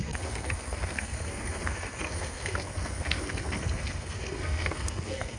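Mountain bike rolling over a dirt trail, with wind rumbling on the microphone and a steady scatter of small clicks and rattles from the bike.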